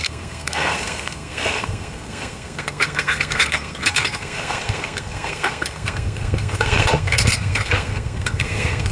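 Steel plates of a Flexfire folding hobo stove clicking and clinking as its pieces are slotted together by hand, with rustling of dry leaves between the clicks.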